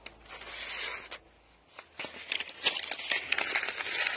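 A knife blade slicing through a sheet of paper with a soft hiss as the edge is tested for sharpness. This is followed by quiet paper rustling and crinkling with many small sharp clicks.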